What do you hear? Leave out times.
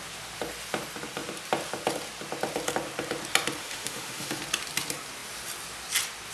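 Crushed turquoise grains rattling and clicking in a metal tray and trickling onto a wooden slab as they are poured and pushed into a crack, heard as scattered small irregular clicks and scrapes.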